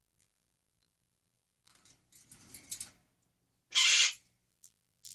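A pet bird gives one short, harsh, loud squawk about three and a half seconds in. Before it comes about a second of softer scraping and clicking, and a couple of faint clicks follow.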